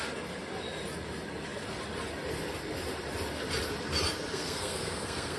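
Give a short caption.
Goods train of loaded open-top freight wagons rolling past close by: steel wheels clattering over the rail joints in a continuous rumble.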